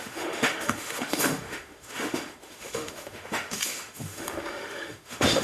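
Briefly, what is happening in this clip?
Half-inch steel rebar clanking and scraping against a steel bench vise as the drag hook is bent and worked by hand: irregular metal clinks and knocks.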